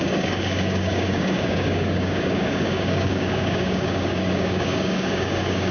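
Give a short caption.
Kubota combine harvester running steadily, its diesel engine hum under the clatter of the cutting and threshing machinery.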